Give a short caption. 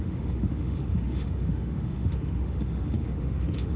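Steady low rumble and hum inside the cabin of an Airbus A320-232 on the ground before departure, with a steady tone near 500 Hz and scattered faint clicks and ticks over the top.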